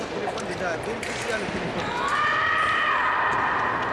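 Fencers' footwork on the piste: short sharp stamps and squeaks of shoes as they advance and retreat. About halfway through, a long high-pitched vocal call rises and is held to the end.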